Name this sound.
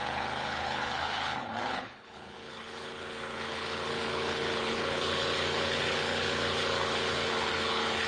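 truck engine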